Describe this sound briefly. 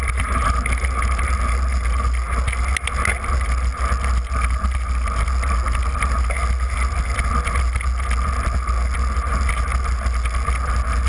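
Steady wind and vibration rumble on a bike-mounted action camera while riding a mountain bike over a snowy trail, with a couple of short knocks from bumps.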